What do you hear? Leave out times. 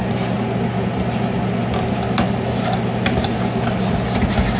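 Chicken and vegetable stir fry sizzling and bubbling in a skillet as its soy-honey sauce boils with cornstarch thickener, thickening to a glossy coat; metal tongs stir through it and click against the pan now and then. A steady low hum runs underneath.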